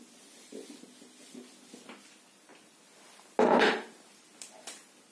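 Marker pen stroking faintly on a whiteboard as words are written, then a single louder knock about three and a half seconds in, followed by a few faint clicks.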